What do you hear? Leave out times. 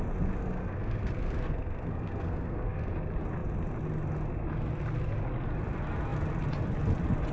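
Wind rumbling over an Insta360 X4 camera's microphone during a ride, a steady low rushing noise with no clear engine note.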